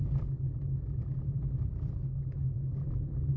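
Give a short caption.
Steady low rumble of a road vehicle in motion: engine drone and road noise, with a few faint ticks.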